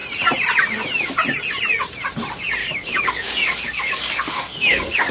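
A flock of young white chickens peeping and chirping continuously, short falling calls overlapping several a second, as feed is being put out for them.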